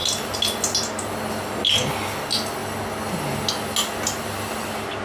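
Steel spoon clinking and tapping against a steel cup as oil is scooped out and poured into a kadai: about ten light, irregularly spaced clinks, the loudest about one and a half seconds in.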